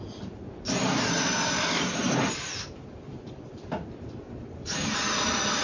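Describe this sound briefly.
Milwaukee Hole Hawg electrician's right-angle drill boring holes through wooden wall studs.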